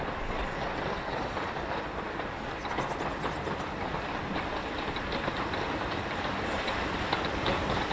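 USATC S160 steam locomotive hauling a passenger train past at speed, a steady rumble of the train with short wheel clicks over the rail joints from about two and a half seconds in.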